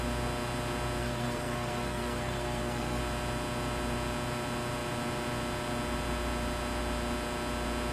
Backrooms Ambience
Featured in the game 'Noclip VR'!! Thank you so so much, Reality Games Online!
This is heavily inspired by the urban myth and/or creepypasta called The Backrooms, which have a very distinct atmosphere to them. This is my interpretation. However, this isn't exclusively for backrooms-related stuff! So by all means, if you're simply in need of some interior ambience of any sort, that's also why I made this for you.
No advanced processing was used to achieve this sound. I recorded an electrical box in my garage for the buzzing. For the 2nd layer, I turned on some fans in my room, and made a long mono recording of the white-noise. I then split the recording in half, and used each half for the left and right channel, giving it a stereo sound. I then spent an hour leveling all of it because I'm a perfectionist. Yay.
Hardware & Software Used:
-Audacity
-Zoom H4n Pro (Buzzing)
-Rode NT1 (Fan-noise)
(As long as you don't blatantly steal credit, of course.)
room, electricity, workplace, inside, creepypasta, ambience, fluorescent